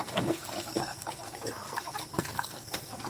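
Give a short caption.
Free-range native chickens clucking and calling, with many short, scattered clicks and knocks.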